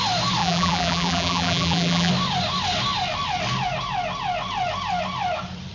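Siren sounding a fast up-and-down warble, about three sweeps a second, that cuts off abruptly near the end, over demolition derby car engines running. With a red flag shown at the same moment, it is the signal to halt the cars.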